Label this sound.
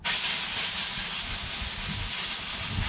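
air blow gun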